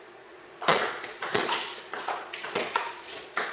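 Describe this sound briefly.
Table tennis rally.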